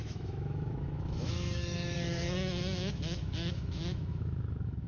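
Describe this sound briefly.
Mini dirt bike engines running over a steady low rumble.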